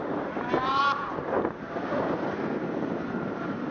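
Steady rushing noise of wind on the microphone while skiing across snow, with a short rising pitched sound about a second in.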